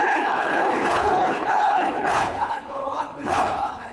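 Crowd of mourners performing matam: many hands striking chests together in unison, three strikes about 1.2 seconds apart, with men's voices chanting a noha between the strikes.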